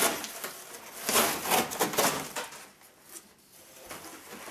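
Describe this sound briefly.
Corrugated cardboard being sawn and ripped apart with the Extrema Ratio Task C knife's partly serrated blade: several rough, scraping tearing strokes with short pauses between them.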